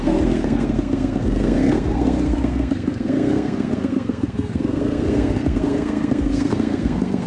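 Trials motorcycle engine being blipped and eased off as the bike is ridden slowly up over rocks, its note rising and falling over and over.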